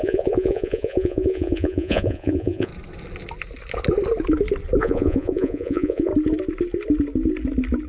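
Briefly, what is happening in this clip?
Underwater sound: a steady muffled water hiss with gurgling bubbles and a few sharp clicks.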